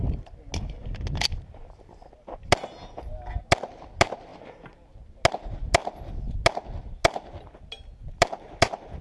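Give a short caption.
Semi-automatic pistol shots fired rapidly, mostly in quick pairs, with short pauses between strings.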